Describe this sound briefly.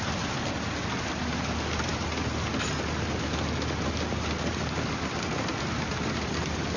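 Pneumatic air chisel with a pointed bit hammering rapidly against the steel ceiling panels of a school bus, punching out the centres of the rivets. The hammering runs on without a break.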